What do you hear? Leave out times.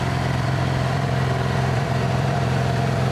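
Allis-Chalmers D21's six-cylinder diesel engine running hard under load as the tractor drags a weight-transfer pulling sled.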